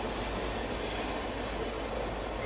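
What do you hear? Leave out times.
Train moving.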